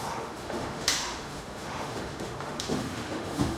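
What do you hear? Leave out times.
Bare feet shuffling and slapping on a foam training mat.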